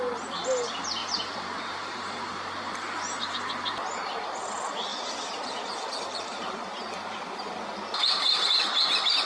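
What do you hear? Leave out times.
Several wild birds chirping and singing: short trills and whistled notes.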